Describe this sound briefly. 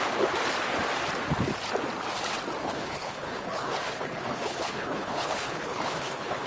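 Small sea waves lapping and splashing at the shore: a steady wash with an irregular run of light splashes.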